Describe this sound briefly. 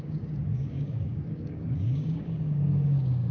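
Jet ski engines running at speed, their pitch rising and falling as the riders throttle and turn, with the hiss of thrown spray.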